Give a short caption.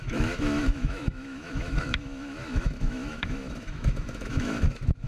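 Off-road dirt bike engine revving up and down over and over as it is ridden hard on a rough woods trail. Frequent knocks and clatter come from the bike over bumps, heard from the rider's chest.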